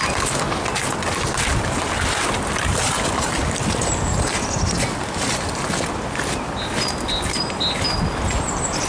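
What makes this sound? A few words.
footsteps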